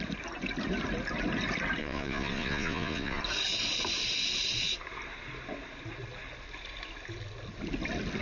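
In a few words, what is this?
scuba regulator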